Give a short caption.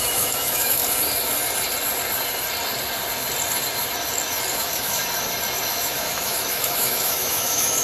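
Homecraft drill press motor running steadily while a twist bit drills into thick steel plate.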